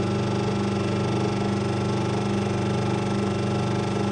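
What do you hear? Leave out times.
Compression testing machine running with a steady, even hum while it loads a wooden block parallel to the grain.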